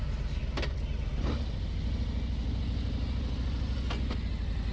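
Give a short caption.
Harley-Davidson Ultra Limited's Milwaukee-Eight 114 V-twin running steadily under way, its low pulsing exhaust mixed with a steady rush of wind and road noise.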